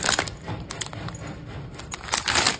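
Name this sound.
plastic wrapper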